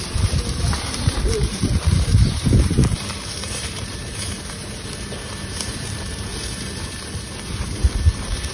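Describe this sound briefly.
Marinated chicken on skewers sizzling over a wood and charcoal fire.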